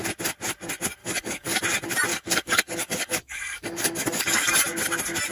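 Pachislot machine in play, its reels spinning and being stopped, giving rapid rhythmic pulsing sounds about six a second with a brief break about three and a half seconds in.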